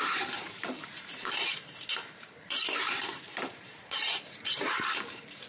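A spoon stirring and scraping washed basmati rice and sautéed vegetables in a pressure cooker, in uneven strokes with a few sharp knocks against the pot.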